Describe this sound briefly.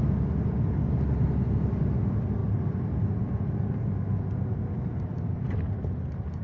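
NABI 40-SFW transit bus's Caterpillar C13 inline-six diesel and ZF six-speed automatic, heard from the rear of the cabin while the bus is under way.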